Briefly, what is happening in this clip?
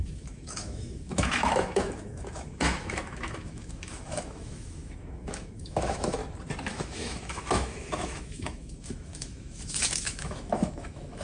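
Paper sweetener packets being handled and torn open, with crinkling and scattered light clicks and knocks of items picked up and set down on a stone countertop.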